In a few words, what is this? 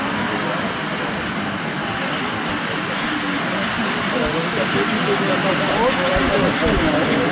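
firework fountain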